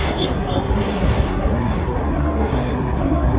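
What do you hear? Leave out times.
Small birds chirping now and then, short high notes scattered through, over a steady low background rumble.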